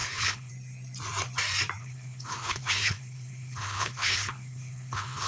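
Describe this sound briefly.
Kitchen knife slicing raw chicken breast on a wooden cutting board.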